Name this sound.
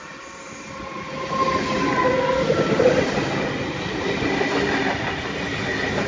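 train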